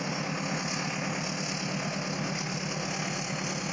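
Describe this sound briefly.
Diesel-hauled passenger train passing close by, its engine running steadily, with a thin high-pitched whine over part of the pass.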